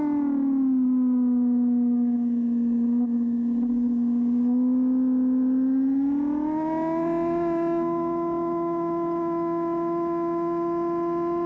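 1999 Suzuki GSX-R 750 SRAD's inline-four engine running at high revs. Its pitch drops a little in the first second and holds steady, then climbs smoothly about six to seven seconds in and holds high to the end.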